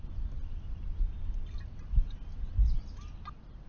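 Outdoor ambience: wind rumbling on the microphone in uneven gusts, strongest about two and three seconds in, with a few faint bird chirps above it.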